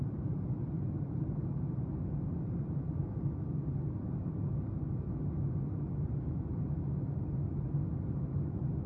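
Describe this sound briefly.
Jet airliner cabin noise in flight: the turbofan engines and rushing air heard from inside the cabin as a steady, unbroken low rumble with a faint hum over it.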